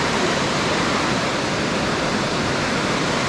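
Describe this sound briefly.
Steady rushing of river water over a riffle.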